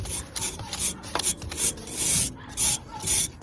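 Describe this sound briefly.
A small hand brush scraping dust and debris off the fins of a dirty air-conditioner evaporator coil.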